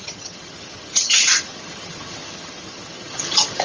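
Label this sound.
aluminium foil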